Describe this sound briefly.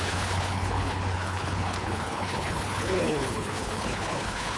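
Cars in a cycling race convoy passing at road speed, with a steady low engine hum and road noise.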